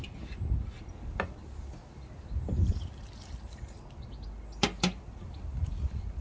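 Wind buffeting the microphone with a low, gusty rumble, over the light scrape and clicks of a wire whisk stirring flour in a bamboo bowl. Two sharp clicks come close together about four and a half seconds in.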